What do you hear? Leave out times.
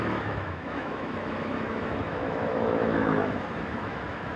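Rusi Gamma 200 motorcycle engine running while riding along a city street, under wind and road noise.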